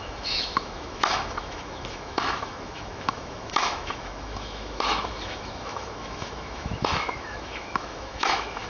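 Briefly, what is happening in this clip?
Tennis ball struck by rackets in a steady baseline rally on a hard court.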